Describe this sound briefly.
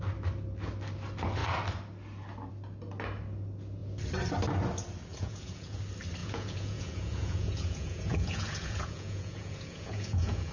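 A few scattered knocks.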